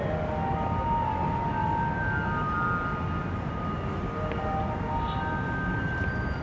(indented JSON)
{
  "title": "四號公園, Zhonghe Dist., New Taipei City - garbage truck on arrival",
  "date": "2012-02-16 19:23:00",
  "description": "garbage truck on arrival, in the Park, Sony ECM-MS907+Sony Hi-MD MZ-RH1",
  "latitude": "25.00",
  "longitude": "121.51",
  "altitude": "12",
  "timezone": "Asia/Taipei"
}